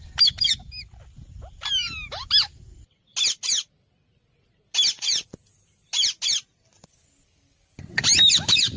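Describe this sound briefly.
Caged parakeets giving repeated short, shrill screeches, often in quick pairs.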